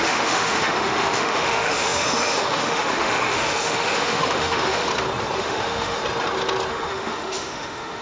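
English Electric 801 diesel-electric locomotive shunting at low speed, its engine running and its wheels rolling on the rails as it hauls a steam locomotive. A steady whine joins in about halfway through.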